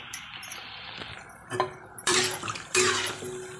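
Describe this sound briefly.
Water poured into hot masala in a kadhai.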